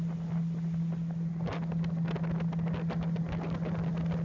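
Outboard jet motor of an aluminium Smoker Craft bass boat running at a steady speed under way, one constant engine note, with wind buffeting the microphone.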